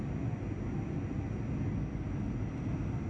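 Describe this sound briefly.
Steady cabin noise inside a Boeing 737-800 from a seat over the wing: the deep rumble of its CFM56-7B engines and rushing airflow, with a faint, steady high whine, during the approach to landing.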